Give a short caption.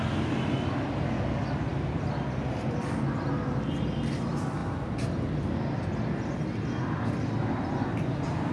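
Crows cawing on and off over a steady outdoor background noise.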